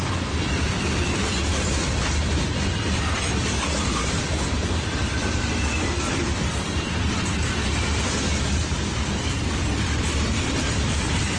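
Freight train of covered hopper cars rolling past close by: a steady, loud rumble of steel wheels on the rails with scattered sharp clicks.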